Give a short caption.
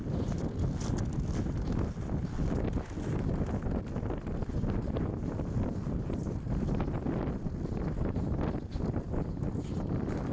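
Wind buffeting the camera microphone: a loud, steady, gusting low rumble.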